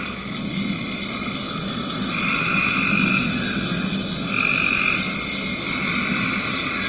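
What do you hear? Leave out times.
Frog chorus.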